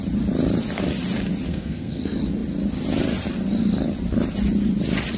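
A cat eating a freshly caught mouse: a low rumbling from the cat in uneven pulses, with a few sharp crunches of chewing, the loudest near the end.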